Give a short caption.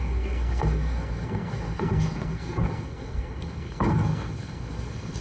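Hands working a small add-on switch and its wire onto a scooter's handlebar at the mirror mount, giving a handful of irregular small clicks and knocks.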